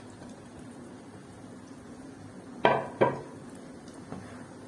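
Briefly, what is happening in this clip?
Black plastic spatula stirring a soft egg-and-potato mixture in a non-stick wok, knocking sharply against the pan a few times in small clusters, over a faint steady frying sizzle.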